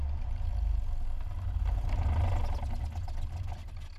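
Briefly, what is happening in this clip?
Light aircraft piston engine idling.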